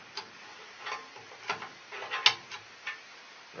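Irregular metallic clicks and light taps of a long steel screwdriver working against the bare steel frame of a sawmill carriage, about eight in four seconds, the sharpest about halfway through.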